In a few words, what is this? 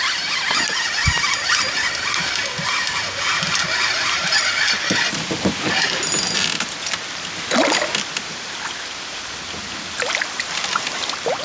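fish splash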